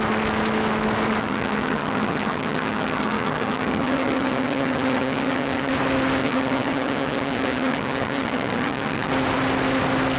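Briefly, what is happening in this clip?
Rush of airflow over a camera mounted on a ParkZone T-28 Trojan RC plane in flight, with the steady hum of its electric motor and propeller.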